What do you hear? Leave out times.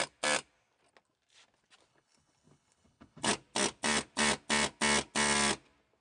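Pneumatic air hammer (air chisel) firing in short bursts, in runs of several with pauses between. It is driven against rusted front seat bolts whose heads have rounded off, to blast the heads off.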